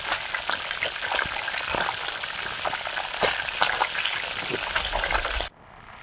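Fish sizzling and crackling as it cooks over a campfire, with frequent sharp pops. The sound cuts off suddenly near the end, leaving a quieter background.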